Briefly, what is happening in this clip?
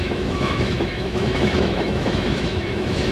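Freight train rolling past close by, its cars' steel wheels clattering over the rail joints in a steady run.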